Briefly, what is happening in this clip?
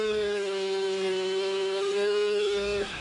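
Two-stroke chainsaw cutting a log.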